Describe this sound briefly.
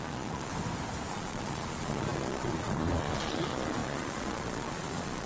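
Steady rain with thunder.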